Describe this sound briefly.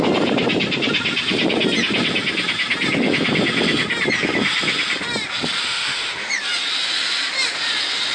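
Traffic.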